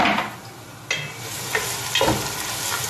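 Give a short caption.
Chopped onion frying in melted clarified butter in a pot, stirred with a wooden spatula.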